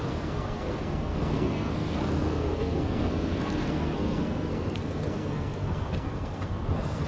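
Wind buffeting the microphone over moving river water at a stony shore, with a low steady hum underneath.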